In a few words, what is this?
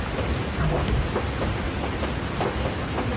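cat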